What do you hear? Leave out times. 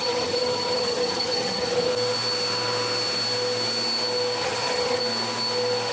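Corded vacuum cleaner running on a rug: a steady rush of air with a constant motor whine.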